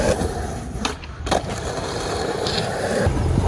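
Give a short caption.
Skateboard on concrete, fitted with counterfeit trucks: repeated sharp pops and slaps of the board as kickflips are tried and landed, with wheels rolling over the concrete in between.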